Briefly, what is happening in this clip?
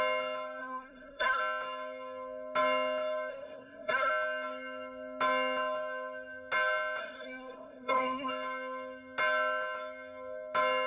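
A swinging church bell, the 1957 Petit & Fritsen bronze bell of 771 mm with strike note C, starting to ring.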